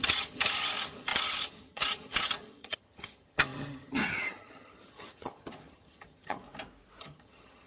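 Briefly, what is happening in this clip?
Hand socket ratchet on the 12-point bolts of a driveshaft-to-differential flange: bursts of rapid ratchet clicking and metal clinks that stop and start.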